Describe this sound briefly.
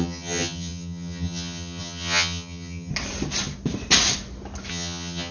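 Homemade spin-art machine's electric motor humming steadily, with scattered short hissy bursts of handling noise from footsteps and a squeeze bottle of acrylic paint.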